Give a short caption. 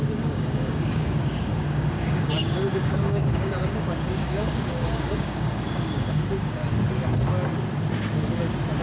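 Steady road and engine noise inside a moving car's cabin, a low rumble that runs throughout, with a few brief louder knocks, like bumps in the road.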